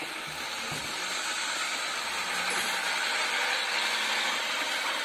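Old Mercedes-Benz bonneted truck's diesel engine running as the truck drives past, with steady road and traffic noise.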